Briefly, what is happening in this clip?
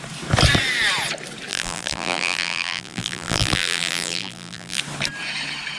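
Baitcasting fishing reel being cast and worked.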